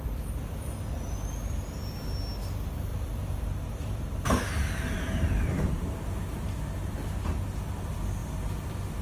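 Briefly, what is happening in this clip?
Steady low rumble inside the carriage of an SMRT C151A Kawasaki–CSR Sifang electric train as it runs and pulls into a station.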